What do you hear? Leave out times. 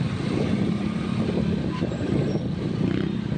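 Riding on a motorcycle through city traffic.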